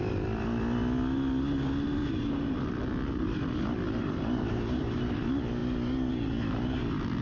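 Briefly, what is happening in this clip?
GasGas EX 250F dirt bike's single-cylinder four-stroke engine running hard under load, revving up and down as the rider works the throttle and gears.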